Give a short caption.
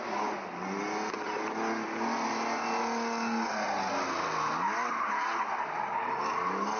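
A rear-wheel-drive car drifting on asphalt.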